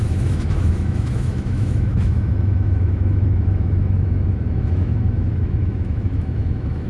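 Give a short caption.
Inside the cabin of a Boeing 787 Dreamliner on a night takeoff: a loud, deep rumble of the engines and takeoff roll.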